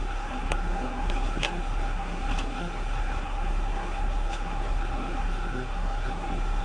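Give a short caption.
Irisbus Citelis 18 articulated bus idling at a stop.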